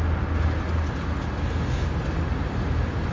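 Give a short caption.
Steady low rumble of background noise with a faint hiss over it, with no separate events.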